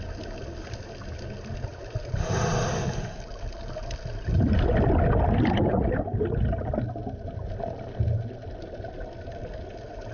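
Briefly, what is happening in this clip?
Scuba diver breathing through a regulator underwater: a short hiss on each inhale.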